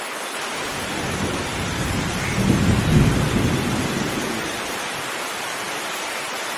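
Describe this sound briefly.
Heavy rain falling steadily.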